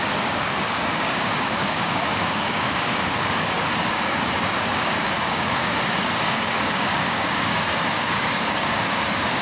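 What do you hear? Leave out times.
Steady rush of water from a fast creek and a small waterfall spilling over a mill dam.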